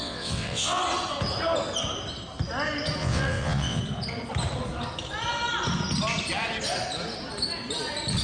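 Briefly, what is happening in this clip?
Basketball game sounds in a gymnasium: the ball dribbled on the hardwood court in repeated knocks, under a steady mix of players' and spectators' voices echoing in the hall.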